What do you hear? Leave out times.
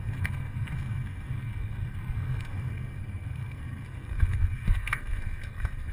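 Wind rumbling on a mountain-bike camera's microphone as the bike rolls fast over a dirt trail, with tyre noise and the bike rattling, plus a few sharp knocks over bumps.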